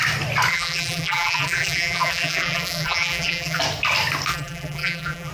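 Water splashing and sloshing in a small plastic baby bathtub as hands wash a baby monkey, in irregular splashes that thin out and stop about four and a half seconds in. A steady low hum runs underneath.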